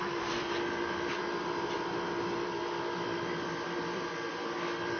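A steady hum holding one pitch, with a few faint clicks in the first two seconds.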